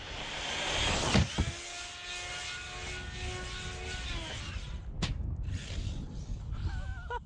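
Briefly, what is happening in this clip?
Arrma Fireteam 1/7 RC truck driven at speed, heard from close on board: its Hobbywing MAX6-driven 4082 2000KV brushless motor whining up and down in pitch with the throttle over wind and tyre noise.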